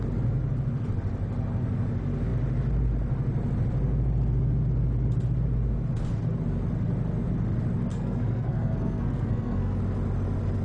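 Wrightbus New Routemaster diesel-electric hybrid double-decker bus under way, heard from on board: a steady, low engine and drivetrain drone with road noise, and three short knocks around the middle.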